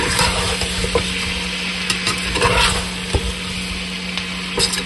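Chicken legs and spices sizzling in hot oil in a pressure cooker, stirred with a perforated metal spatula that clicks and scrapes against the pot now and then: the masala being roasted (bhuna) with the chicken.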